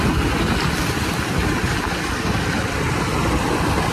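Mercury outboard-powered boat running at speed: a steady engine drone mixed with rushing water from the hull and wake, and wind buffeting the microphone.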